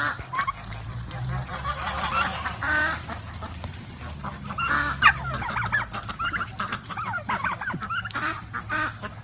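A flock of domestic turkeys and ducks calling over and over, with short wavering calls following one another throughout.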